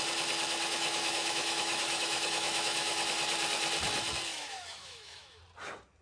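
Challenge cordless drill with a thin 2 mm bit running at high speed, boring a pilot hole through the wooden skateboard tail: a steady motor whine that stops about three and a half seconds in and winds down in pitch, followed by a single knock.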